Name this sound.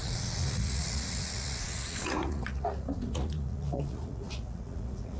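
steam iron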